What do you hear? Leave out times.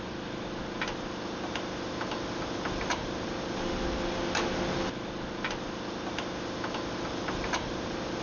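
Steady machine hum holding several pitches, under light clicks and metal taps as the flap bellcrank linkage of a Beechcraft Bonanza is worked by hand.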